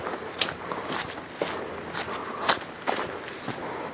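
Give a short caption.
Footsteps of a person walking on a wet, muddy dirt trail: irregular scuffs and light clicks.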